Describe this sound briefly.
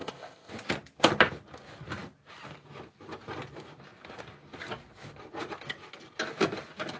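Hands working on a flat-screen television's internal wiring and parts: an irregular run of clicks, knocks and rustles of plastic.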